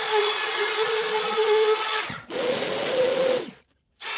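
Cordless compact router running at high speed while template-routing an opening in a plastic table-saw top, its whine wobbling in pitch as the cut loads it. A little past halfway the sound changes abruptly to a steadier whine with more hiss for about a second, then breaks off into a brief silence before the routing resumes near the end.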